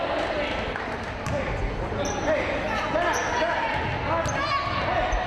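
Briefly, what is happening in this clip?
Basketball game noise in a school gym: a ball dribbling, shoes on the court, and the voices of players, coaches and spectators.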